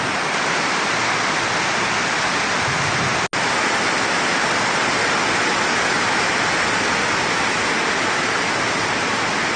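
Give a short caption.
Steady rushing hiss of heavy rain falling on the station roof and tracks.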